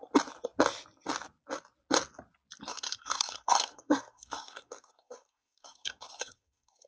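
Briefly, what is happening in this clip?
A person chewing a mouthful of small ice granules close to a lapel microphone.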